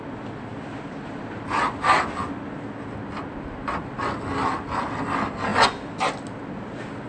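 A hand knife scraping and cutting along the edge of a piece of leather on a cutting table: a run of short scraping strokes starting about one and a half seconds in, the loudest near the start of the run and near its end, over a steady low hum.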